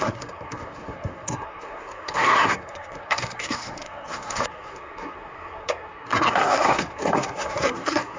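Ash and clinker being scraped and scooped by hand out of a wood-burning stove's firebox and dropped into a metal ash bucket: rustling, gritty scraping and light clinks, loudest about two seconds in and again about six seconds in.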